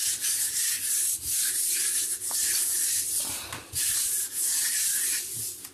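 A bare hand rubbing cooking oil across a granite countertop in repeated strokes, a soft swishing that dies away near the end.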